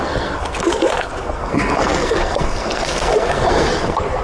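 Shallow river water splashing and gurgling as a hooked trout is brought to hand at the surface, with scattered small drips and splashes over the steady flow.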